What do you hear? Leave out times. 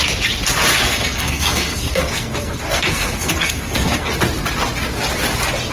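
Golden Retriever puppies moving about on puppy training pads: irregular light pattering, ticking and rustling of small paws and claws on the pads.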